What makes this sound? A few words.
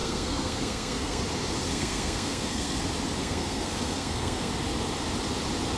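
waterfall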